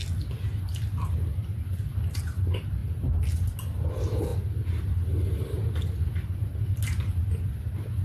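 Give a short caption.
A man chewing and biting food close to the microphone, with many small mouth clicks over a steady low hum.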